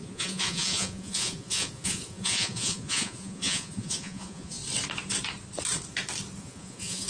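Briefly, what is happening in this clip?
Small children's scissors snipping through sheets of paper.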